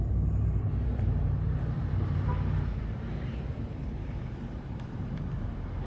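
Low steady rumble of a motor vehicle's engine, easing off about three seconds in.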